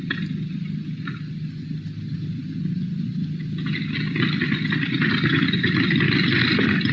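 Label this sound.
cart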